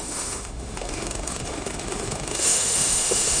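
A motorcycle's rear wheel turned by hand, its drive chain ticking over the sprocket. About two and a half seconds in, an aerosol chain lube starts spraying onto the chain with a steady hiss.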